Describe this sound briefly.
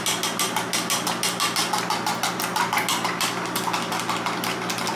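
Long wooden cooking chopsticks beating raw eggs in a small stainless steel bowl.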